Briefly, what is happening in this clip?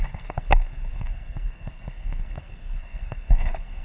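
Steady faint rush of the river.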